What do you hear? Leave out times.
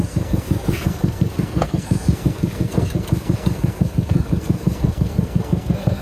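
A sailing yacht's small inboard engine running at a steady idle, heard through the open engine hatch in the cockpit floor as a fast, even chugging.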